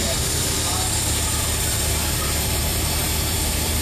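NSWGR C36 class steam locomotive 3526 standing at the platform, steam hissing steadily from near its cylinders over a steady low engine hum.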